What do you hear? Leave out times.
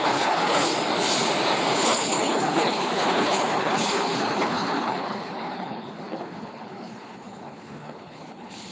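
São Paulo Metro train pulling out of the station.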